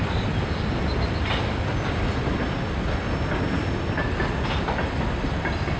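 Freight train rolling past a grade crossing: steady wheel-and-rail rumble with occasional sharp clicks, slowly fading as the last car moves off.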